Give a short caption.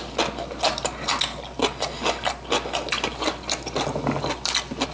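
Close-up eating sounds.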